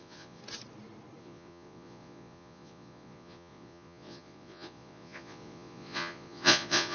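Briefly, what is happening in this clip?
Miniature food sizzling on a tiny hot metal griddle.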